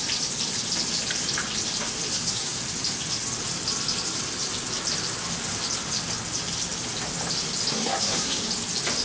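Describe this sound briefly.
Food frying in hot oil in a pan.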